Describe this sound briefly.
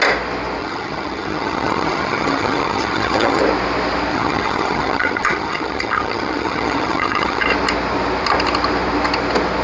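Hand ratchet with a 10 mm socket clicking in short, uneven runs as the bolts of the serpentine belt guard are worked loose.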